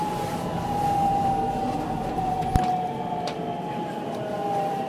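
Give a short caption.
Electric train pulling away from a station and gathering speed: a rumbling ride with whining motor tones that slide slowly down in pitch.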